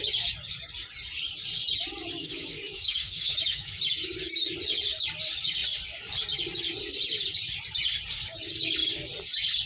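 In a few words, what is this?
pigeon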